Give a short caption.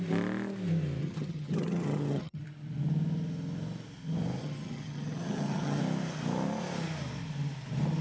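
Modified off-road 4x4 truck engines revving hard, rising and falling again and again as the trucks climb a muddy slope with their wheels spinning.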